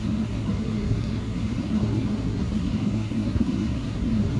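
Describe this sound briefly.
Steady low hum and rumble inside a Boeing 777 cabin as the jet taxis on its idling engines, with a single light click late on.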